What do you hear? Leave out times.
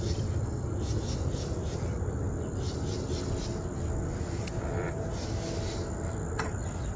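Outdoor ambience: insects chirping in a steady high trill over a constant low rumble, with a few faint sharp clicks scattered through.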